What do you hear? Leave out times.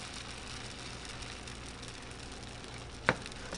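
Egg waffle batter sizzling in a hot cast-iron Hong Kong egg waffle iron, a steady hiss over a low steady hum. A few sharp clicks break through.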